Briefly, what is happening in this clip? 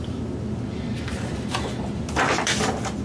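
Clicks and knocks of telescope mount and tripod parts being handled during assembly.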